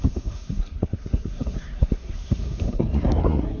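Wind buffeting a phone's microphone as a low rumble, with many irregular clicks and knocks of the phone being handled as it pans, denser near the end.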